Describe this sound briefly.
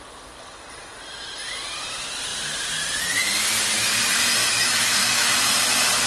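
Electric multirotor crop-spraying drone spinning its rotors up for takeoff.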